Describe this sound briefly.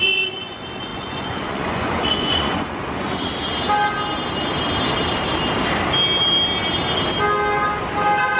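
Busy city road traffic with frequent short horn toots.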